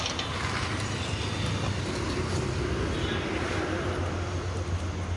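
A motor vehicle engine running, a steady low rumble that grows a little louder through the middle, with a brief rustle of the phone being handled at the start.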